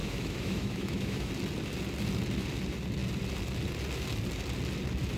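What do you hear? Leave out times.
Heavy rain falling steadily, with a low rumble underneath that swells a few times.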